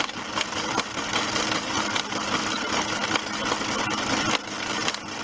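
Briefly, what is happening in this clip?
Model stone-crushing plant running: a steady electric-motor whine with a dense, continuous clatter of gravel rattling and clinking through the crusher.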